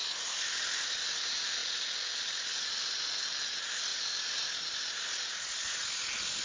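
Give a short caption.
A few sharp metal clicks.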